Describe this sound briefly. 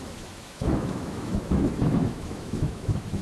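Steady rain falling.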